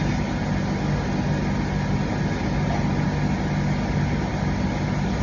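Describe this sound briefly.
A steady low mechanical hum under a faint even hiss, with a few tiny clicks.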